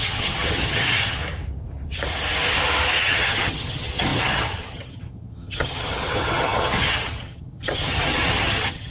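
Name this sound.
compressed air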